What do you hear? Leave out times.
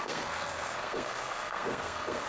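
Stylus writing on an interactive smart-board screen: faint, irregular little taps and scrapes as the words are hand-written.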